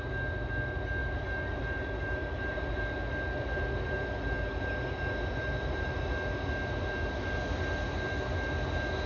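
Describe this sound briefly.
Drone propellers whining with a steady high-pitched tone, over a continuous low rumble.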